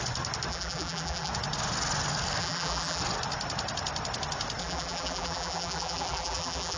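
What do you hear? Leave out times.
Lawn sprinkler running: a rapid, steady ticking.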